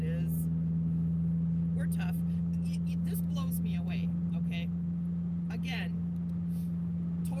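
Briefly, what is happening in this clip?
Car engine and road noise heard from inside the cabin while driving.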